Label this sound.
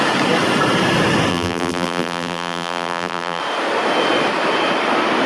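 traffic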